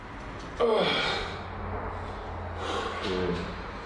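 A man straining through leg press reps makes two loud effortful groans with a hard breath out, each sliding down in pitch. The first comes about a second in, the second about three seconds in.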